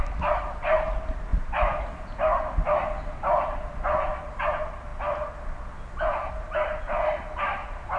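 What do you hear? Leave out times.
Beagles baying on a rabbit's trail.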